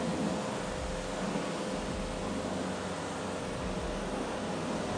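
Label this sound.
pressure washer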